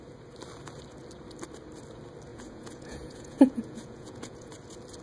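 African pygmy hedgehog chewing a piece of fish fillet: a run of faint small clicks, with one short louder sound falling in pitch about three and a half seconds in.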